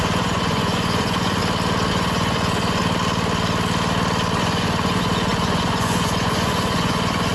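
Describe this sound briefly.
An engine running steadily at an even, unchanging idle.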